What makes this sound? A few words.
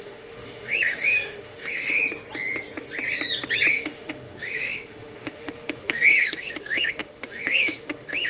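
cockatiel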